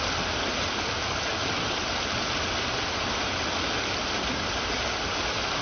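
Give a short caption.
Snowmelt runoff creek running high, a steady rush of water splashing over rocks in small white-water cascades.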